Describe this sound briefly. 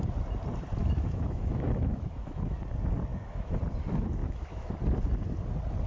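Wind buffeting the microphone beside open water.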